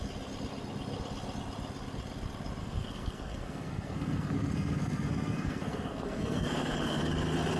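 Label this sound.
waves, car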